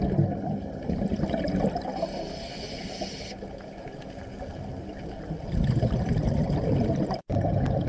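Underwater ambient sound picked up by a diving camera: a muffled rushing and gurgling of water, growing louder about five and a half seconds in, with a brief dropout about seven seconds in.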